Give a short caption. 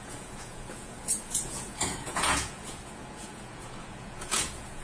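Parts being handled inside an opened all-in-one computer's chassis.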